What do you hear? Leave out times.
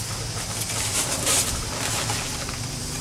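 A metal bow rake scraping and dragging through sand spread over gravel, in uneven strokes, over a steady low hum.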